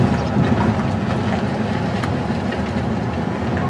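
Steady engine and road rumble of a car driving, heard from inside the cabin.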